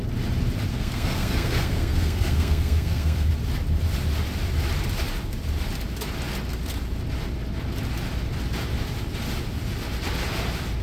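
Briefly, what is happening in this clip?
Heavy rain pelting the windscreen, heard from inside the cab of a moving vehicle, over a steady rush of tyres on the wet road.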